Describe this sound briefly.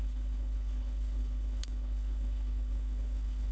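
Loud steady electrical mains hum.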